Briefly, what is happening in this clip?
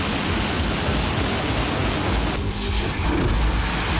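Paraffin-fuelled hybrid rocket motor firing on a static test stand: a loud, steady rushing roar of exhaust.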